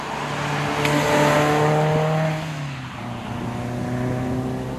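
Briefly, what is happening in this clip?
Subaru WRX rally car's turbocharged flat-four engine pulling hard past at speed.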